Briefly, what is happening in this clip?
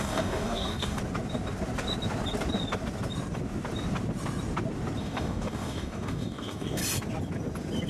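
Passenger train rolling along the track, heard from on board.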